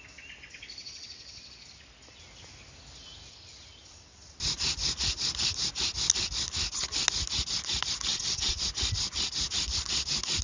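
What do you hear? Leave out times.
Bow drill for friction fire: a wooden spindle, spun back and forth by a bow, grinds into a wooden hearth board in a fast, steady rasping rhythm.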